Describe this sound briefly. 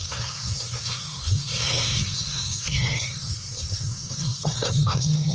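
A steady hiss.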